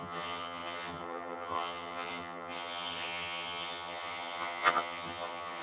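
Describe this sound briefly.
JR Freight HD300 hybrid shunting locomotive rolling slowly through yard points.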